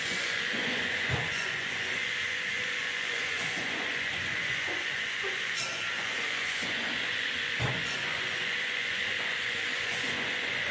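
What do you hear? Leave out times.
Industrial band saw running: a steady, loud, high hiss from the moving blade and machine, with a few light knocks scattered through it.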